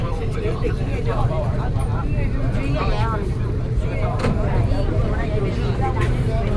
from Yishan Road Station to Xujiahui station, Messages broadcast station, walking in the Station, Binaural recording, Zoom H6+ Soundman OKM II